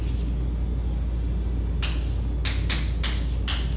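Chalk writing on a blackboard: about two seconds in, a run of roughly seven short scratchy strokes as a word is chalked. Under it is a steady low hum.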